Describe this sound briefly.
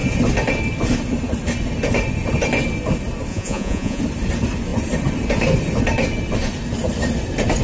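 LHB passenger coaches running past close by, their wheels clattering over the rail joints with many sharp knocks.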